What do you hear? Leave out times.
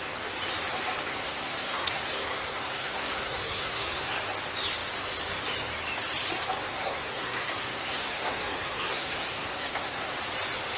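Steady rain falling, an even hiss of many drops, with a few sharper single drip splats now and then.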